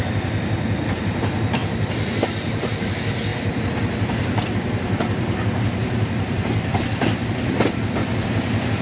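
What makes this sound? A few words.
diesel locomotive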